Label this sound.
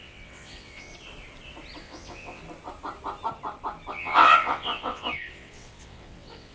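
chicken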